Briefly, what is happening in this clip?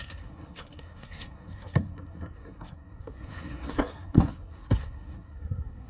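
Cardboard packaging rustling and scraping as the box is worked up and off a petrol pressure washer.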